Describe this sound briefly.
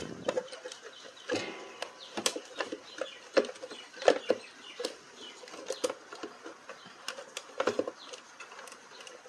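Mixer grinder motor and plastic housing being handled during reassembly: irregular clicks, taps and knocks of plastic and metal parts and wires.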